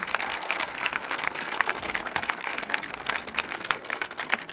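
Audience applauding: many hands clapping in a dense, uneven patter.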